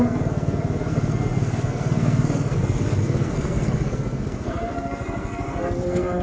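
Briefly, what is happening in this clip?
Small motorcycle engine running steadily as the bike rides along a lane.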